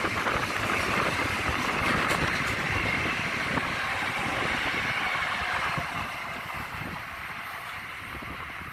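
Long Island Rail Road M7 electric multiple-unit train running past with a steady rumble and rush from its wheels on the rails. The noise eases off from about six seconds in as the train draws away.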